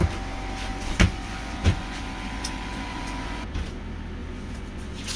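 Air compressor running with a steady low hum, with a few sharp knocks and clunks of handling about the workbench.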